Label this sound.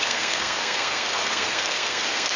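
rain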